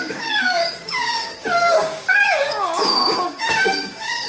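A large dog whining and crying in a run of high-pitched cries that each slide downward in pitch, one after another. These are the excited whines of a dog greeting its returning owner.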